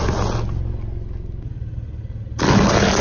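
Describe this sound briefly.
A car engine running slowly under load while its tyre rolls over and crushes a series of objects, among them plastic tubs of jelly.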